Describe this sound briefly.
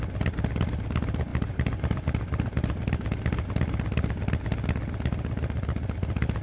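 Harley-Davidson Forty-Eight's air-cooled 1200 cc V-twin running at low, steady revs through loud Vance & Hines aftermarket exhausts, a rapid, uneven train of sharp exhaust pulses with no revving.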